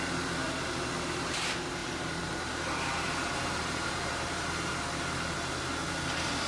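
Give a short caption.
Pedestal buffing machine switched on.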